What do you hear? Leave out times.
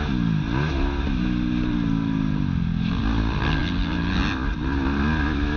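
Yamaha YZ250F's 250 cc four-stroke single-cylinder engine heard from on the bike, revving up and dropping back again and again as the rider works the throttle and gears around the motocross track, with a few brief dips where the throttle is chopped.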